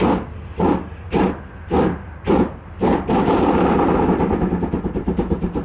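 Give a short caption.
Steam locomotive working hard.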